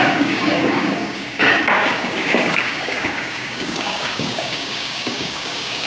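Meat broth boiling hard in a large steel cauldron, a steady bubbling rush. About one and a half seconds in, a long-handled paddle starts stirring the pot, scraping and knocking against the metal a few times over the quieter simmer.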